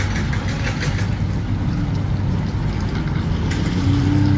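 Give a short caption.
Sea-Doo personal watercraft engine running at low speed while it is driven onto its trailer.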